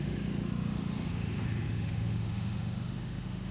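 Motorcycle engine passing close by on the road, growing louder to a peak in the middle and then fading.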